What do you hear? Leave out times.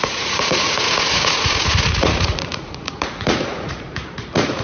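Fireworks display.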